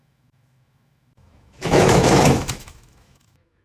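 A loud, noisy crash-like clatter about halfway through, lasting about a second and fading out, after a stretch of near quiet with a low hum.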